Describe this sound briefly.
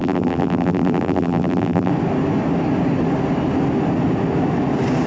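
Steady cabin noise inside an Airbus A320 during descent, its CFM56 engines droning under the rush of airflow.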